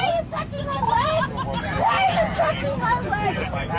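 Several people talking over one another in an airliner cabin, none clearly, over the plane's steady low cabin hum.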